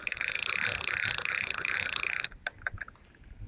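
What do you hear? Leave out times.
Fishing reel being cranked to wind in line, in three spells.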